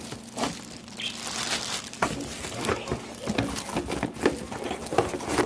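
Plastic packaging crinkling and a cardboard box rustling as a wrapped vacuum cleaner part is worked loose and pulled out, in a run of irregular crackles and light knocks.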